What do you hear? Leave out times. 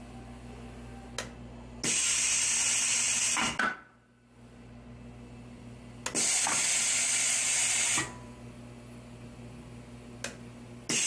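Pneumatic vacuum gate valve being cycled through its 24 V DC solenoid valve.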